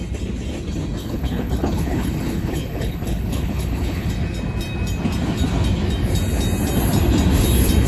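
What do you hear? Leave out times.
A Union Pacific GE C45AH locomotive's horn sounds the grade-crossing signal.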